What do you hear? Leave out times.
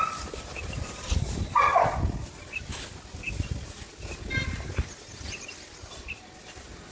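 Hands digging into and crumbling dry, gritty soil and sand, making a run of low, dull crunching thuds.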